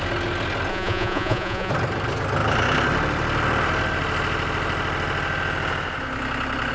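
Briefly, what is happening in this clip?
John Deere utility tractor's diesel engine running while its front-end loader raises the front of an old Ford Bronco on pallet forks.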